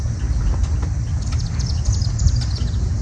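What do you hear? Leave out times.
Outdoor handheld recording.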